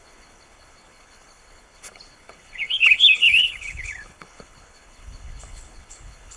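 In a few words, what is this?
peppershrike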